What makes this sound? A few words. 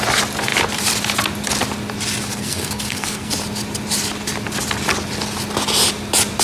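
paper filter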